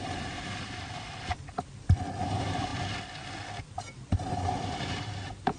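A long thin metal blade cutting down through kinetic sand: a grainy, crunching scrape with a steady note from the blade, in about four strokes broken by short sharp taps.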